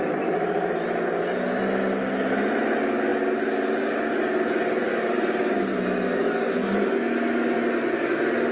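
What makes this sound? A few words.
RC tank sound unit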